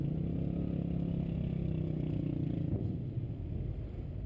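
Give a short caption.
Small motorbike engines running close by.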